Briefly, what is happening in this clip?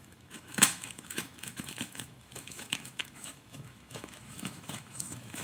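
Plastic wrap and packing tape on a parcel crinkling and crackling as it is handled and turned over, with irregular sharper snaps.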